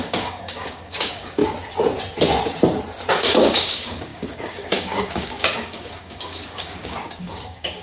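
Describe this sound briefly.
Dog moving about on a wooden floor, its claws clicking and scrabbling in quick irregular taps, with short whimpers in among them.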